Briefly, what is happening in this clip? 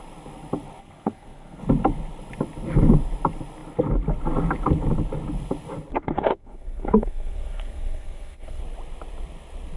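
Water splashing and slapping against a fishing kayak's plastic hull, with irregular knocks and clunks from handling on board.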